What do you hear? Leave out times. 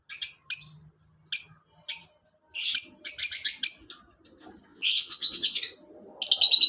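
A flock of lovebirds calling.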